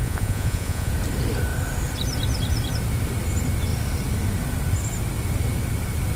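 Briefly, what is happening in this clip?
Outdoor ambience.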